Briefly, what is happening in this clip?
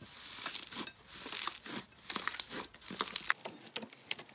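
Hands kneading, squeezing and stretching slime, giving a dense run of small crackles, pops and tearing sounds. The sound changes abruptly a few times as clips of different slimes follow one another.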